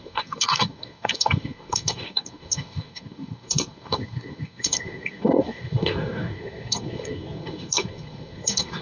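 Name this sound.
computer mouse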